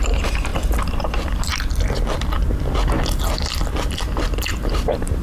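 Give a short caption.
Close-miked chewing and biting, with frequent sharp mouth clicks and crunches as a person eats, over a faint steady low hum.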